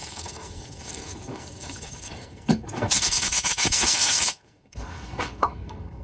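Sandpaper hissing faintly against a pen blank spinning on a wood lathe, then, about two and a half seconds in, a compressed-air blow gun blasts for about two seconds to clear the sanding dust off the blank and stops abruptly. A brief squeak follows a second later.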